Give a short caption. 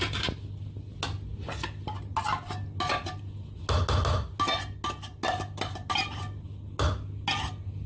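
Metal spoon and fork clinking and scraping against a small tin can and a ceramic plate as cream is scooped out and stirred into a salad: a string of short clinks and scrapes.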